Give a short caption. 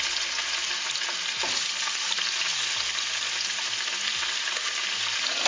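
Pork ribs sizzling steadily in hot olive oil in a frying pan as pieces are laid in meat side down.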